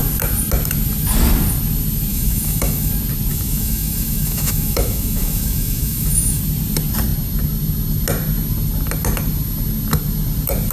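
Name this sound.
dental instrument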